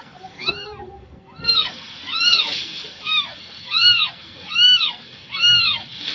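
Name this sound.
kitten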